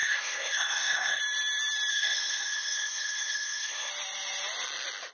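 Electric hand drill boring out a stripped bolt hole in an aluminum cylinder head for a Helicoil insert, the bit guided through the cam cap: a steady high motor whine over a hiss of cutting. The whine drops in pitch about three and a half seconds in as the drill slows, then cuts out briefly near the end and starts again.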